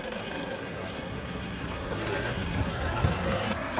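Steady motor-vehicle engine and road-traffic rumble with no distinct events, a thin high whine showing briefly near the end.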